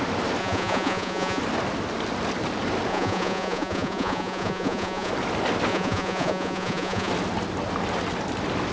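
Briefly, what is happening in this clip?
Harbour waterfront ambience: steady wind and water noise.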